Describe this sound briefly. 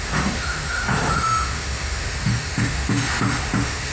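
Kitchen tap running steadily into a sink while metal pots and a plastic bowl are rinsed, knocking and clattering against each other and the sink about a dozen times.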